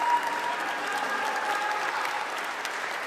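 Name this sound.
applause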